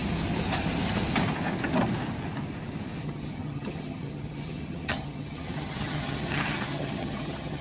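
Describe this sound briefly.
Concrete mixer's engine running steadily.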